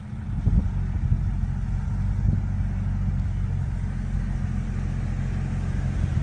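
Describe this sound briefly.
Off-road vehicle engine running at low revs, with a few short thumps along the way.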